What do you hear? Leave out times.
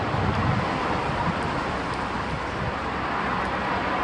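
Strong wind blowing across the microphone: a steady rushing noise with low, gusty buffeting that swells and eases.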